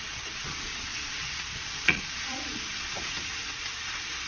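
Sliced bell peppers and onion sizzling in a nonstick frying pan while a wooden spatula stirs them, with one sharp knock about two seconds in.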